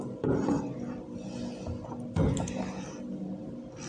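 Two sharp knocks of tableware being handled, about two seconds apart.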